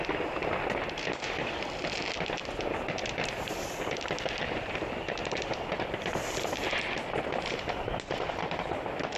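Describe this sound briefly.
Many fireworks and firecrackers going off at once: a dense, unbroken crackle of bangs with no pauses.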